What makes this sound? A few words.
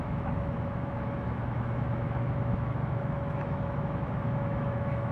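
jet engine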